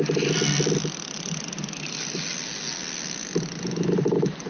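Spinning reel being wound in against a hooked fish, in two spells of rapid clicking, one at the start and one near the end.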